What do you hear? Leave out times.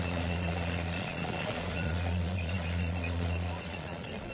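M48 tank's engine running hard with a deep, steady note as the tank drives over a car and pulls away.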